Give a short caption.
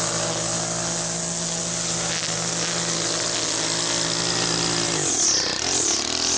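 Gas string trimmer engine running at high revs while cutting grass.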